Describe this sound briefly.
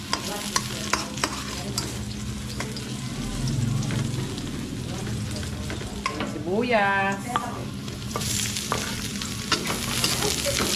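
Sliced garlic sizzling in hot oil in a steel wok, stirred with a metal spatula that scrapes and ticks against the pan.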